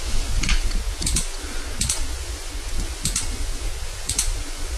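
Computer mouse button clicks, several sharp single clicks and quick pairs about a second apart, made while picking mesh faces in a 3D editing program.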